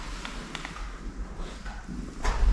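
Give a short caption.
Footsteps and scuffs on a debris-strewn floor in a large empty room.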